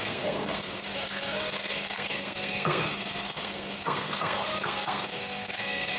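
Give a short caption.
Plastic bag crinkling and light rustles and taps as coconut flakes are pinched out and sprinkled over batter in a muffin tin, over a steady hiss and a faint hum.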